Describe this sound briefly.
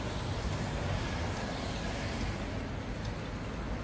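Road traffic at a city street crossing: cars passing.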